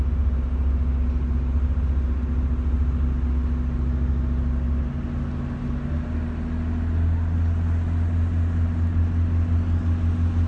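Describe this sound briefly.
Boat engine running under way, a steady low drone that shifts slightly in pitch a few times.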